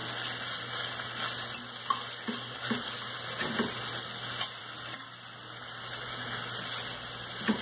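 Beef and onion rings sizzling in oil in an aluminium pot, a steady hiss, with a few light clicks of a metal fork against the pot as they are stirred.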